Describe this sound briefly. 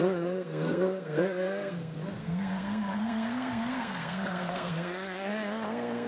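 Peugeot 205 rally car engine revving hard through corners, its pitch repeatedly climbing and dropping with throttle and gear changes.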